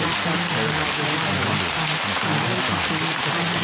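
Steady rain recording with scattered drop ticks, over a low, indistinct spoken voice of subliminal affirmations that lies underneath it.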